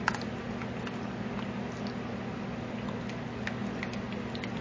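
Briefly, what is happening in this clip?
Thick barbecue sauce pouring from a stainless steel bowl onto frozen meatballs in a slow cooker: soft wet squishes with scattered small ticks, over a steady low hum.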